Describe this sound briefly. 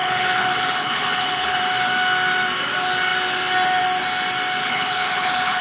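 A CNC router's trim-router spindle running with a steady high whine as its bit carves into a wooden plaque, with the rough cutting noise of the wood throughout.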